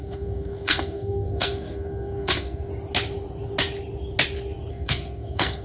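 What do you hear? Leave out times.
A machete chopping into a nipa palm fruit head.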